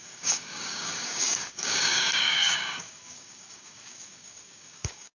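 A sheet of paper being handled and moved: a few knocks and a burst of rustling, then a click about five seconds in, after which the sound cuts off.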